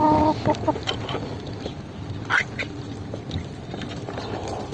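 Chickens clucking, with a short call at the start. About halfway through comes one sharp metallic crack as the ring-pull lid of a tin can is broken open and peeled back.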